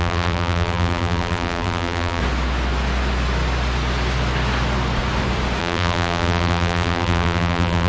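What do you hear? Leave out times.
A car driving.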